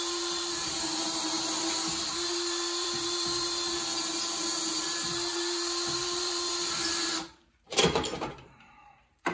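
Electric drill running steadily at one speed, boring a hole down through a wooden deck board. It cuts off sharply about three-quarters of the way through, and a loud clatter and then a single knock follow.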